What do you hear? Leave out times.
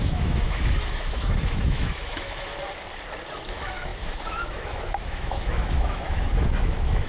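Wind rumbling and buffeting on a chest-mounted GoPro Hero 3's microphone while a cyclocross bike is ridden fast over bumpy grass and dirt, the rumble rising and falling with the ground.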